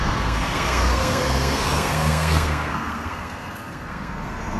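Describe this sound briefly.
Road traffic.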